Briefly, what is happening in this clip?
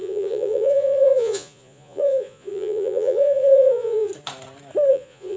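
Barbary dove (puter) of the long-voiced 'pelung' type cooing over and over.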